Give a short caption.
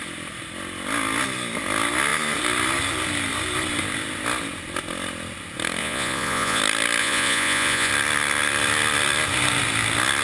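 KTM 525 XC quad's single-cylinder four-stroke engine revving hard under race throttle, its pitch rising and falling with gear changes and throttle chops.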